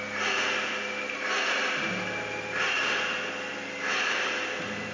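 A person breathing close to the microphone: four soft, noisy breaths, evenly spaced about a second and a quarter apart.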